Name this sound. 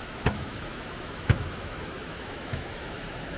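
footsteps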